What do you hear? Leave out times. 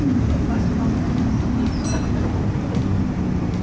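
Alexander Dennis Enviro200 single-deck bus heard from inside the saloon while driving. The engine and drivetrain whine rises in pitch.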